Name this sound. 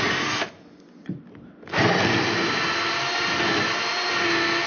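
drill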